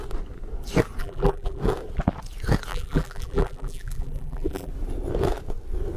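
Ice being crunched between the teeth, close to a lapel microphone: a quick run of sharp, irregular crunches, thinning out about three and a half seconds in and picking up again near the end.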